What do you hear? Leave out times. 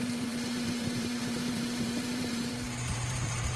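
Metal lathe running with its spindle turning a brass rod as it is faced and drilled.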